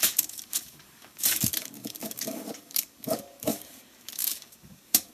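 Aluminium foil crinkling, with a few light taps and scrapes, as a fork is worked in flour-and-paprika paint on a foil palette.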